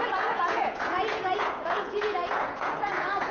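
A small group of people clapping their hands quickly and steadily, with voices over it.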